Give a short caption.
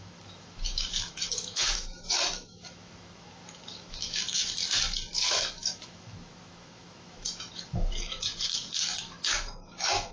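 Foil trading-card pack wrappers crinkling and tearing as packs are opened by hand, mixed with cards being handled, in about five bursts of crisp rustling.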